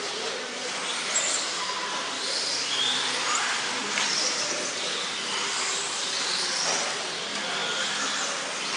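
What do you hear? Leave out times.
Electric 1/10-scale 4WD RC buggies racing on a dirt track, their motors whining up and down in pitch as they accelerate and brake, over a steady haze of tyre and track noise, with voices in the background.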